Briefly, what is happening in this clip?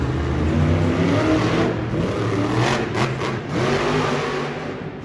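Grave Digger monster truck's supercharged V8 revving hard, its pitch climbing and dropping several times as the truck is driven around the dirt floor and pulls a wheelie.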